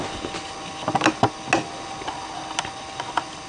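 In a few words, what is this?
clicks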